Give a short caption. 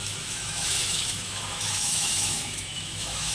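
Roasted flattened rice (aval) with cashews and raisins poured into boiling water in a pan, which hisses and bubbles in about five swells as the flakes go in. A low steady hum runs underneath.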